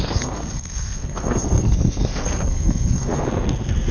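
Sea water splashing and sloshing around a camera held at the surface by a swimmer, coming in uneven surges every second or so over a steady low rumble.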